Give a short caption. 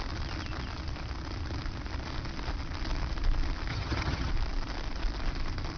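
Steady rain falling: a dense patter of fine drop ticks, with a low wind rumble on the microphone.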